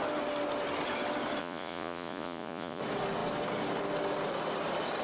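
Grimme Varitron self-propelled potato harvester running steadily as it lifts potatoes, its intake webs carrying soil and tubers through the machine over the engine's hum.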